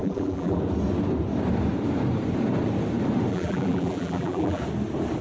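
Automatic car wash equipment working over the car, heard from inside the cabin: a loud, steady rumble of water and machinery on the roof that swells in at the start and eases off near the end.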